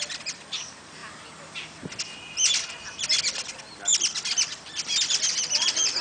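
Small birds chirping in quick, repeated high chirps, thickening into a busy chatter in the second half, with a brief steady whistled note a couple of seconds in.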